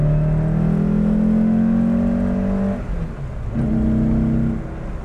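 Porsche 356's air-cooled flat-four engine pulling under acceleration, its pitch rising steadily for about three seconds. It then breaks off, picks up again a second later at a lower pitch, and drops away near the end.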